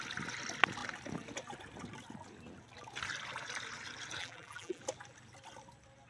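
Liquid poured from a plastic bottle into the tank of a backpack pump sprayer, in two pours: one at the start and a second about three seconds in. A sharp click comes about half a second in.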